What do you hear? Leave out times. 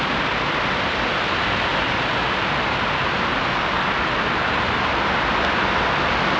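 Steady city road-traffic noise: an even, constant wash of passing cars with no single vehicle standing out.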